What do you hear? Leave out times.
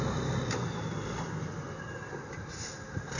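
Caterpillar 3406 14.6 L inline-six diesel in a semi truck running steadily at idle.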